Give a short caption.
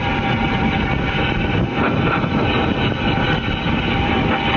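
Small steam tank locomotive running along the track, heard from on board as a steady, loud rumble with heavy wind noise on the microphone.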